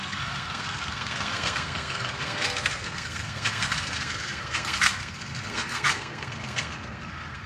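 A small funfair family roller coaster's caterpillar train running on its steel track: a steady rumble, with a string of sharp clacks and rattles from about three to seven seconds in. The rumble then eases off.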